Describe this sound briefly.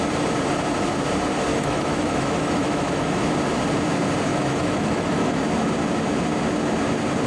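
Running noise inside an R32 subway car as it creeps slowly into a terminal station.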